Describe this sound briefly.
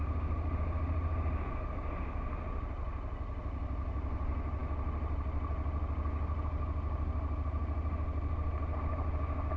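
Honda NC750X motorcycle's parallel-twin engine running steadily while riding at low speed.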